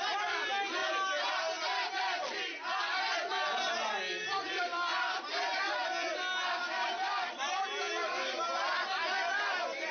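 A crowd yelling and cheering loudly, many voices over one another without a break.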